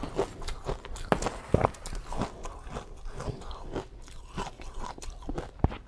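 Close-miked crunching and chewing of powdery frozen ice dusted with matcha powder, a dense run of crisp, irregular crackles and clicks. A metal spoon scrapes and digs into the ice in a glass bowl as a big scoop is lifted.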